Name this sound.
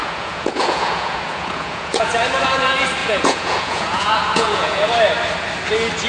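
tennis ball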